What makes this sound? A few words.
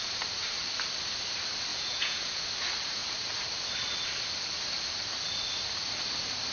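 woodland ambience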